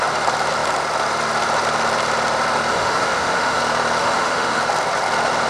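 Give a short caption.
BMW F800GS parallel-twin engine running at a steady cruising speed, mixed with a constant rush of tyres on loose gravel and wind.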